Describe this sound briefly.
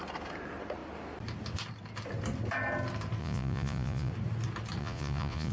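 Snow crunching with scattered clicks as a dog moves about and chews a toy.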